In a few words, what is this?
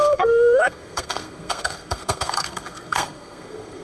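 toy trumpet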